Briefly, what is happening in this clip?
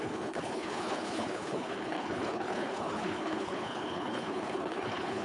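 JR East E233-series electric commuter train at a station platform, with the dense rattle and rumble of rail traffic.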